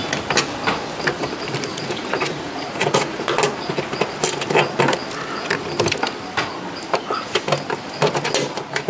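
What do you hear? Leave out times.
Irregular clicks, knocks and rubbing as a hand handles the capacitors, wiring and transformer inside an open amplifier chassis, with a faint steady high whine underneath.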